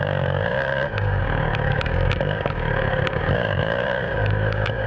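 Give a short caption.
Beta 300RR two-stroke enduro motorcycle engine running hard on a dirt track, its pitch rising and falling continually with the throttle. Many small knocks and rattles run through it.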